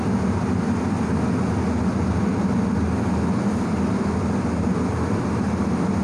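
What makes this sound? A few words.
machinery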